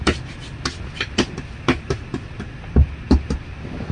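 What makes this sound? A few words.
dough handling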